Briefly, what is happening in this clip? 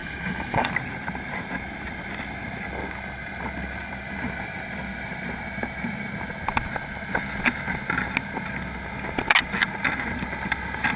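Underwater sound heard through a GoPro's waterproof housing: a steady muffled hiss with scattered sharp clicks and taps.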